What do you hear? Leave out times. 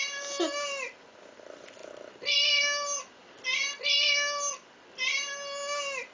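Recorded cat meows played through the small speaker of a handheld children's speech-therapy toy.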